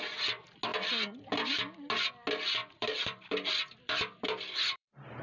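Repeated rasping, scraping strokes, about two to three a second, which stop abruptly near the end.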